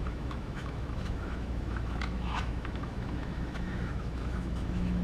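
Scattered faint clicks and light scraping of hard plastic as a snap-on cover is worked back into place over an RC truck's ESC and receiver wiring.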